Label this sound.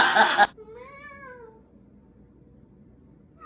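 cat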